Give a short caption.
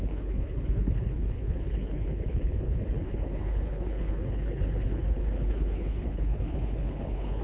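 Off-road vehicle driving, with a steady low engine and road rumble.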